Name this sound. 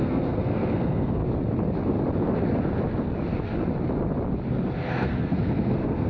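turboprop aircraft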